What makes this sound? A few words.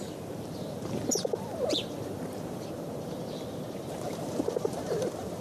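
pigeon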